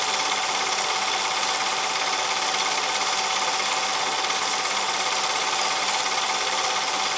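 Film projector running: a steady motor whir with a fast, even clatter of the film mechanism, unchanged across the cuts in the picture.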